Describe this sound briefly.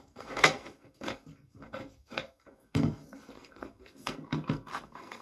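Plastic smoke detector being pushed and twisted onto its ceiling mounting plate by hand: a run of irregular plastic clicks, knocks and scraping.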